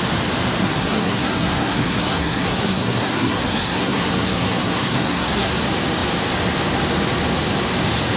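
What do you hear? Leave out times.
A steady, loud rushing noise throughout.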